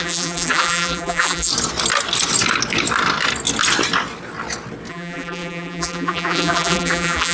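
Irregular rattling and clinking inside a jeep's cabin as it bounces along a rough dirt track, easing off for a moment about halfway through.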